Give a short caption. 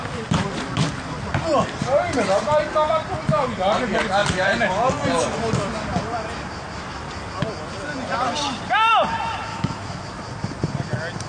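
Footballers calling out to each other on a training pitch, with the sharp thud of a ball being kicked now and then.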